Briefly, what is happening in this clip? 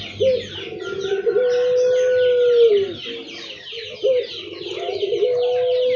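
A puter pelung, a domestic ring dove bred in Indonesia for its long coo, cooing over and over.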